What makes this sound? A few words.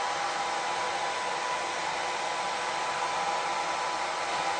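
hair dryer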